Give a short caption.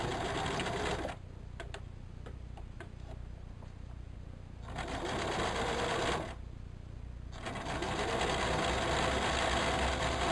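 Electric sewing machine sewing a zigzag stitch through terry towelling, in three runs: two short ones.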